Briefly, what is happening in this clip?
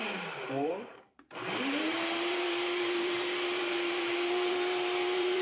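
Blokker BL-13103 blender motor running at a steady pitch while blending chopped greens.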